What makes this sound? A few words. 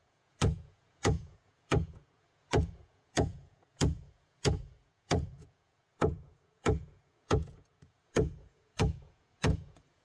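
wood knocking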